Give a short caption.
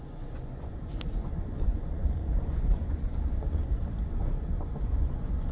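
Cabin noise of a 2009 Toyota 4Runner V6 driving along a trail: a steady low rumble of engine and road, heard from inside the car.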